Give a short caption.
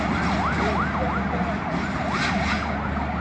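Passenger train coaches rolling away over the rails, fading steadily.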